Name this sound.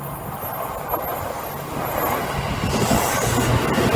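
electric train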